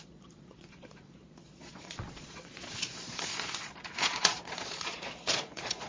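Sheets of paper rustling and crinkling as they are sorted through and one is lifted up, in a string of short crackles.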